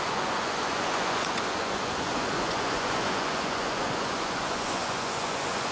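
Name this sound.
surf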